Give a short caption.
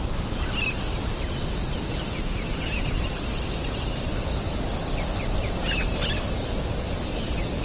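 Crickets trilling in a steady high chorus.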